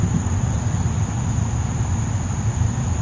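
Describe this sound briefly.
Steady, high-pitched chorus of insects, unbroken throughout, over a low rumble.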